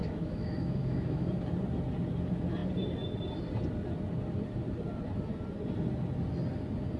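Busy street ambience in a crowded market lane: a steady low rumble of traffic and footfall under a murmur of crowd voices, with a brief faint high tone about two and a half seconds in.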